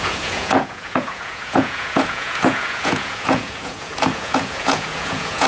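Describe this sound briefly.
A large kitchen knife chopping garlic cloves on a wooden cutting board.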